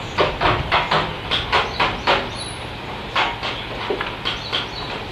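Birds calling in short, quick notes, several a second at first and sparser later, over a steady rushing background.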